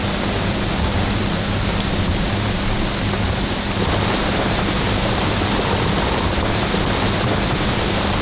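Steady rain falling on a camping tent, heard from inside.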